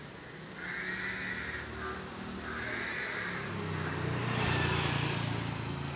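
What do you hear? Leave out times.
Street traffic.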